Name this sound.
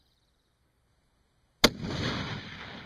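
rifle shot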